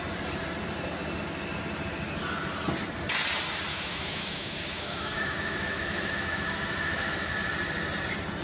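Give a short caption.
PET preform injection moulding machine running a cycle with a 32-cavity preform mould, with a steady hum throughout.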